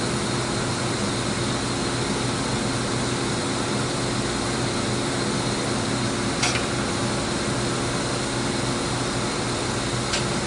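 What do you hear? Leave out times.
Hwacheon D2-5AX five-axis machining centre with its 8-station automatic workpiece changer in operation.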